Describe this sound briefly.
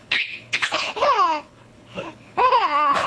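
An infant laughing in several high-pitched bouts of giggles, separated by short pauses.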